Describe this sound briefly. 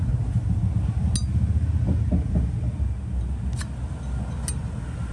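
Steady low background rumble.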